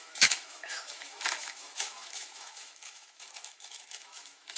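Paper backing being peeled off self-adhesive foam craft stickers: a run of small crackles and clicks, with one sharp knock about half a second in.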